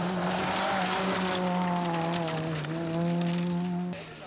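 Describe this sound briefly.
Small rally cars on a gravel stage, their engines revved hard and climbing and dropping in pitch through gear changes and corners. Loud spells of gravel and tyre noise come as the cars pass close, one car after another.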